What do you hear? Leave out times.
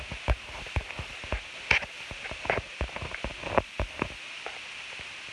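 A run of sharp clicks and knocks at irregular spacing.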